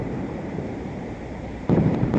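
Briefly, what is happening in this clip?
Aerial firework shells bursting one after another.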